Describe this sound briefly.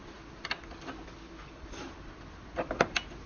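Light metallic clicks and clinks of hand tools and parts being handled at a car's front tie rod end.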